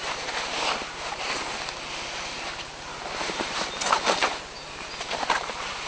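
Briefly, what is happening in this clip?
Small waves on a lake lapping and splashing in uneven swells, over a low wind rumble.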